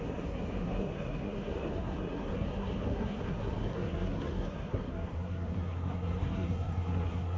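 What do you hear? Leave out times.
Diesel locomotives rolling past: first an RJ Corman GP10 switcher moving slowly.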